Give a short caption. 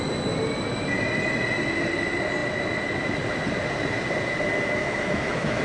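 Electric multiple-unit trains running: a rising electric whine as one pulls away.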